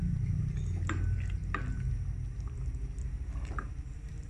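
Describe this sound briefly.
Wooden spatula stirring soup in a stainless steel pot.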